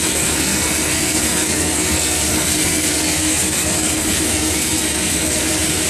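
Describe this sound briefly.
Shaktiman sugarcane harvester running at work, a steady machinery drone with a constant hum from its engine and the elevator discharging chopped cane.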